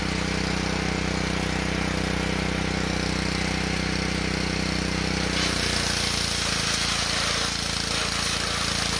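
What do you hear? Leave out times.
Gas-engine pressure washer running steadily.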